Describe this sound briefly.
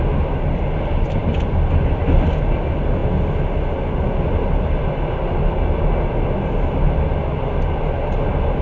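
Passenger train running at speed, heard from inside the carriage.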